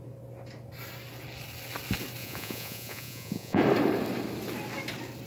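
Small consumer firework on a table: the lit fuse hisses faintly, then one sharp bang about four seconds in, followed by a hissing tail that fades.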